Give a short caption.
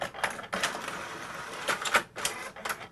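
VHD videodisc player's loading mechanism working after eject: a series of sharp clicks as the plastic cartridge sleeve goes into the slot.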